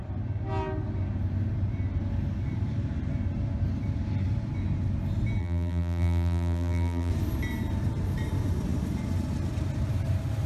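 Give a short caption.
Horn of a BNSF freight locomotive.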